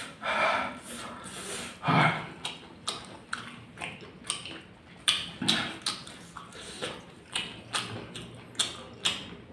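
Raw bird's eye chillies crunched and chewed close to the microphone, a string of irregular crisp clicks and crunches, with fingers rustling through loose chillies in a stone mortar. A couple of sharp breaths through the mouth near the start, from the heat of the chillies.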